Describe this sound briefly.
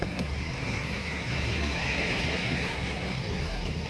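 Car cabin noise while driving slowly: a steady low engine hum under the hiss of tyres on a wet road.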